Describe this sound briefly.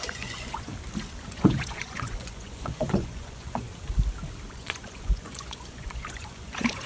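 Small boat on open water, with quiet water lapping at the hull and scattered light knocks and clicks.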